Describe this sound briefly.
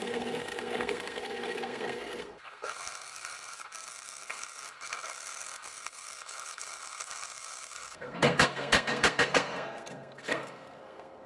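Stick (MMA) arc welding with a 3.2 mm electrode at about 130 A: a steady crackling hiss of the arc on steel plate.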